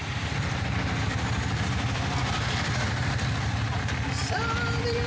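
Engine of a Bajaj vehicle running steadily with road noise as it drives through slow town traffic, heard from the driver's seat. About four and a half seconds in, a held higher tone joins it.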